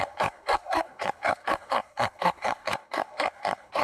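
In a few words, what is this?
airsoft gun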